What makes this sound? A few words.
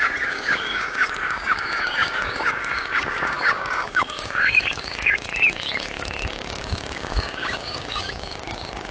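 animal calls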